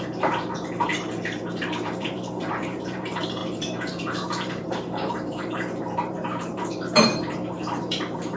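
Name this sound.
dishes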